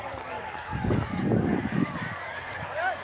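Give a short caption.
Several people shouting and calling out at a distance, their voices overlapping.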